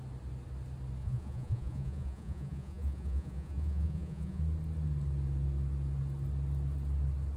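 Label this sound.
vehicle engine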